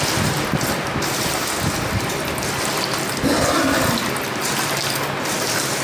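A hand mixing raw mango pieces through oily chilli and mustard masala in a stainless steel bowl for avakaya pickle: wet squelching and squishing, with small knocks as pieces hit the steel. The mixing gets louder a little past halfway.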